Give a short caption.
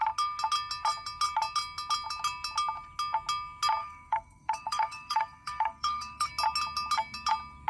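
Metal livestock bell clanking in irregular runs of quick strikes, with short lulls between the runs, as a bell worn by grazing animals does.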